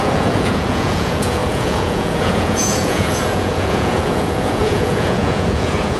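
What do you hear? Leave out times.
Freight train cars rolling along the rails in a steady, continuous rumble.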